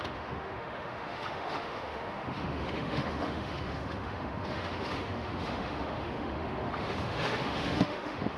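Choppy river waves lapping and splashing against granite embankment steps, with wind rumbling on the microphone. A larger wave washes up over the bottom step about seven and a half seconds in.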